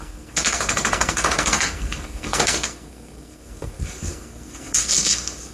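A Pinscher puppy's claws and body scrabbling rapidly against a shaggy rug as it squirms on its back: a long scratchy burst about half a second in, a shorter one near three seconds, and another around five seconds.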